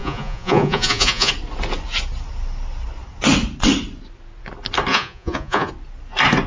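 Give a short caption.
Hand tools and metal parts clicking and knocking at irregular intervals, a few dozen sharp knocks with short pauses between them.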